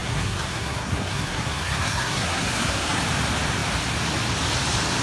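Caribbean surf breaking and washing up a sand beach in a steady rush, with wind rumbling on the microphone.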